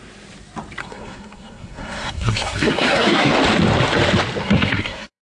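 Large northern pike thrashing at the surface in a landing net, churning and splashing the water hard for about three seconds; the sound cuts off suddenly near the end.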